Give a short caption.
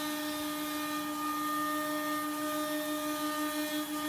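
CNC wood router's spindle running with a steady, unbroken whine as its bit routes grooves into a fibreboard panel.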